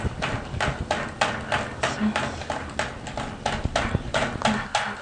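A toy poodle drinking from a cage-mounted water bottle, lapping at its metal nozzle in an even run of wet clicks, about four a second.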